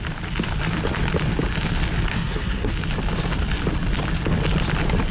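A bicycle riding along a packed dirt path: steady wind rumble on the microphone, with a scatter of small crackles and ticks from the tyres rolling over grit and the bike rattling.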